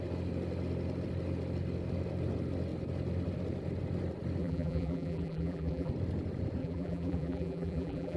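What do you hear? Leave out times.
2011 Yamaha Xeon scooter's single-cylinder four-stroke engine running while ridden, heard from the rider's seat.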